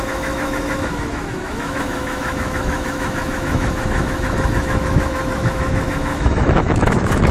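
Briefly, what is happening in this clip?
Mini moto (pocket bike) engine running under way at a steady high whine.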